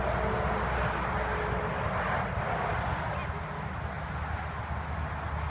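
Steady road noise of highway traffic going by, with a continuous low rumble underneath.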